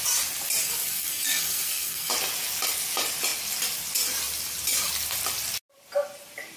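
Onions frying in hot oil in a metal kadai, sizzling, while a flat metal spatula stirs and scrapes them around the pan in repeated strokes, about one every half second to second. The sound cuts off abruptly about five and a half seconds in.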